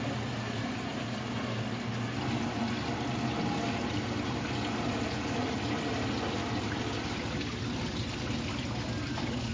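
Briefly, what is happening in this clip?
Water showering down onto wet hanks of yarn turning on the rollers of a yarn-dyeing machine, a steady pattering spray over a low machine hum. This is the pre-wetting stage, which soaks the yarn so that it takes up the dye better.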